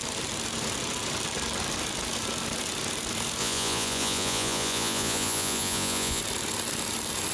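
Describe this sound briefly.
Robotic arc welding.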